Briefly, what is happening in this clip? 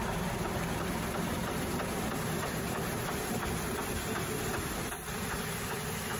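Steam rotary snow plough R12 at work.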